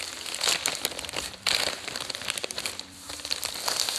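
Grey plastic courier mailer bag crinkling and rustling in uneven bursts as it is handled and a plastic-wrapped item is pulled out of it.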